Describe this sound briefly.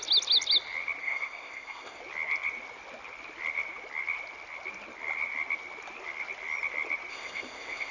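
Frogs croaking: a steady, fast-pulsing chorus throughout.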